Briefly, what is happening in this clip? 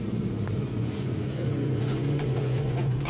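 Toyota Starlet's engine idling steadily through its racing exhaust, a low even hum that holds one pitch. A few sharp clicks come over it.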